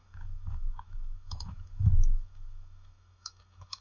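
A few scattered computer keyboard keystrokes as a short word is typed, with a low thump about two seconds in.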